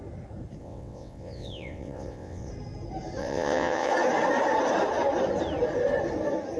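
Studio audience laughter heard from a television's speaker: a swell of laughter starts about three seconds in, lasts some three seconds and fades away.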